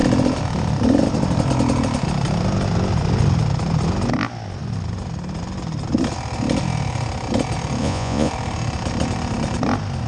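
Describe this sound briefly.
Dirt bike engine revving up and down over and over as the bike is ridden slowly along a rough, muddy trail, heard close up from the rider's own bike.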